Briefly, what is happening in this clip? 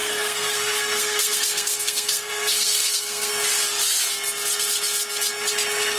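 Numatic Henry vacuum cleaner running with a steady motor whine while its plastic crevice tool scrapes and rattles quickly over the dusty plastic lid and filter of a vacuum cleaner's bin.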